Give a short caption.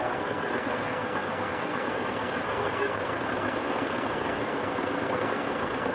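Vintage tractor diesel engines running steadily as the tractors drive past one after another.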